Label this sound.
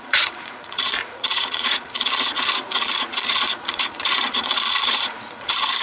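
file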